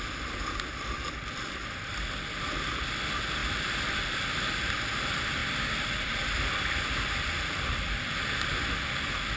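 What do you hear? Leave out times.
Snowboard sliding and carving on groomed snow, a steady hiss and scrape, with wind rumbling on the microphone of a board-rider's action camera.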